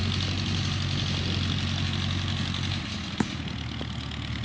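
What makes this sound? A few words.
tractor baler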